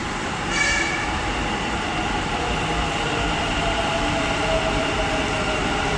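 Namma Metro Green Line electric train arriving at the platform: a steady rolling rumble under the whine of its traction motors, growing slightly louder as it draws alongside. A brief high-pitched sound comes about half a second in.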